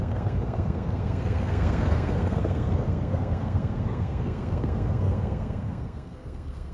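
City street noise, a low rumble of traffic with wind buffeting the microphone, dropping quieter about five and a half seconds in.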